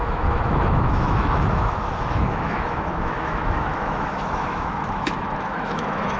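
Steady rush of Interstate 90 freeway traffic far below, mixed with wind buffeting the microphone, strongest between about a half and two and a half seconds in. A single sharp click about five seconds in.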